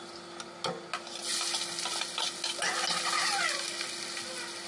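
Ghiya (bottle-gourd) kofta fritters sizzling in hot oil in an iron kadhai while a steel ladle stirs them, with a few sharp clinks of the ladle against the pan. The sizzle swells about one and a half seconds in and fades near the end.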